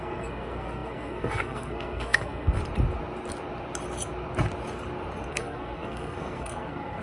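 Close-up chewing and mouth noises: scattered small wet clicks and smacks, with a few louder soft knocks about two and a half seconds in and again near the middle.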